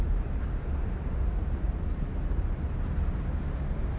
cologne, rhein, rheinauhafen, zwei schiffe
project: social ambiences/ listen to the people - in & outdoor nearfield recordings